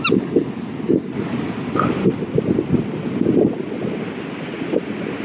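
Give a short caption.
Beach ambience: wind buffeting the microphone and surf washing in.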